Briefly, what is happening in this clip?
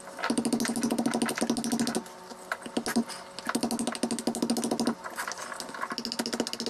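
A broad-bladed knife working a birch blank on a wooden stump.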